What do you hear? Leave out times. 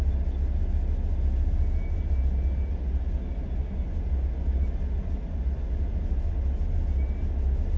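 Several LiuGong single-drum road rollers driving slowly forward in a line: their diesel engines and steel drums on the gravel road base make a steady, deep rumble.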